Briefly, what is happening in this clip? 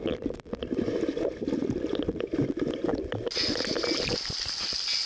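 Muffled underwater gurgling and bubble clicks heard through a camera submerged in a swimming pool.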